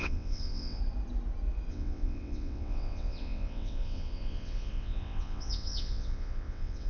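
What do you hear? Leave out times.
Spliced nature ambience: small birds chirping and calling, alternating with stretches of a steady, high-pitched insect drone. The sound changes abruptly several times.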